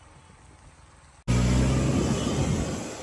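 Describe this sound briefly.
Steady low hum of a vehicle engine heard while driving slowly along a flooded road.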